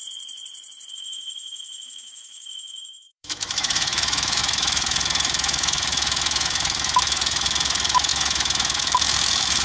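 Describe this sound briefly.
Crickets trilling steadily, with a rapid pulsing chirr.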